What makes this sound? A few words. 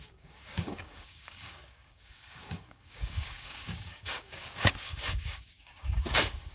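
shovel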